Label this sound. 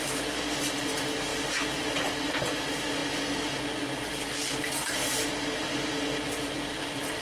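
rubbing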